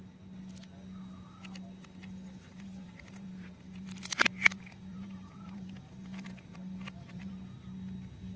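Hard plastic toy parts clicking and knocking as a plastic screw is fitted into a take-apart toy helicopter. There are scattered light clicks and a quick cluster of sharp clicks about halfway through. A steady low hum runs underneath.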